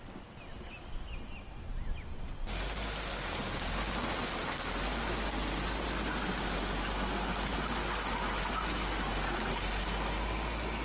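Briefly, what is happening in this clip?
An SUV being driven off-road into the bush: its engine running with tyres rolling over rough ground and dry brush.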